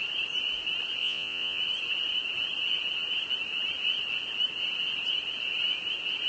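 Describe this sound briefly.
A dense chorus of spring peepers, many frogs giving high, shrill peeps that merge into one continuous ringing.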